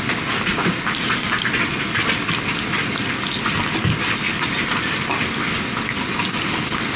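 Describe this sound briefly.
A cat chewing and crunching a piece of deer bone: faint, irregular small crunching clicks.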